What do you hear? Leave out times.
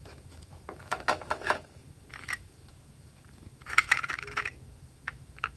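Small plastic tool scraping pressed powder out of a plastic makeup compact.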